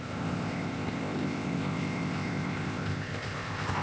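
A 500cc quad bike engine running as the ATV rides up close. It gets louder over the first half second, then runs steadily, and its pitch drops about three seconds in.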